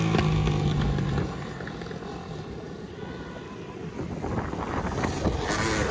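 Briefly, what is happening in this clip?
A motor vehicle's engine passing close by.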